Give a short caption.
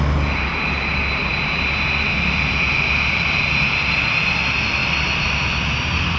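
A Van's RV-10's piston engine and propeller running at taxi power, the sound changing abruptly at edits.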